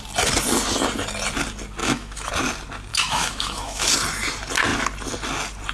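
Ice frozen with basil seeds being bitten and chewed close to the microphone: a series of sharp, crisp crunches as the ice cracks between the teeth, the loudest about four and a half seconds in.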